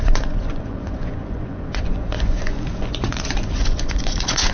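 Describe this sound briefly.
Foil trading-card pack wrapper crinkling and cards being handled, in irregular crackly rustles.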